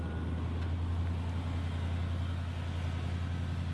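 1985 Chevrolet Caprice's engine idling steadily with its hood open.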